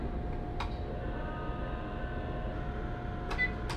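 Veterinary x-ray machine firing an exposure: a steady electrical tone with a fainter, higher whine over it from about a second in, with a click about a second in and two more clicks near the end.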